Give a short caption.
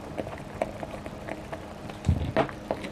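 Hands handling small tools and hardware on a workbench: light ticks and taps.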